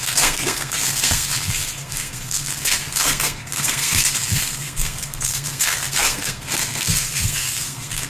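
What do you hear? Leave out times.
Foil wrappers of Topps Chrome trading card packs crinkling and tearing as the packs are opened by hand, in irregular rustles with sharp crackles, over a steady low hum.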